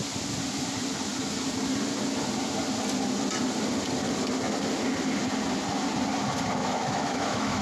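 Low, steady rumble of an approaching train, slowly growing louder.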